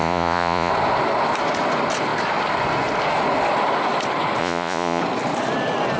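Skateboard wheels rolling on concrete: a steady, even rolling roar with no pops or landings.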